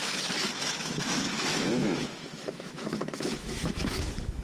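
Crumpled brown kraft packing paper crinkling and rustling as it is pulled out of a cardboard box, loudest in the first second, then lighter, scattered rustles and handling knocks.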